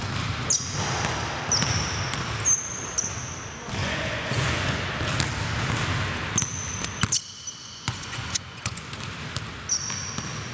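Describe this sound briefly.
Basketball being dribbled and bounced on a hardwood gym court, with sneakers squeaking on the floor in short, high-pitched squeals.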